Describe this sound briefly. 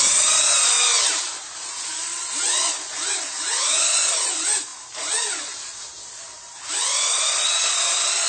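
Electric motor of a Duratrax Evader RC truck whining up and down in pitch with bursts of throttle as it spins donuts, wheels spinning on wet concrete.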